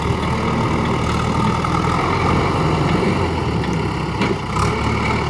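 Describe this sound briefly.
The diesel engine of a JCB 3DX backhoe loader, running steadily as the machine pushes and levels soil with its front bucket.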